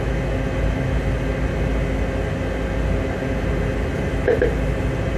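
CRJ-900 auxiliary power unit running steadily as it finishes its start and settles at 100% RPM, heard as an even hum inside the cockpit. A short double click comes about four and a half seconds in.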